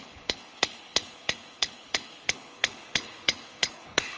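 Hand hammer striking steel Vise-Grip locking pliers clamped on the seized, torch-heated shaft of an ice cream churn's gear frame, working it to break it loose. Sharp metallic blows with a ring, in a steady rhythm of about three a second, the last near the end the hardest.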